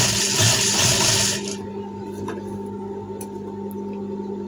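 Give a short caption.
Industrial sewing machine humming steadily.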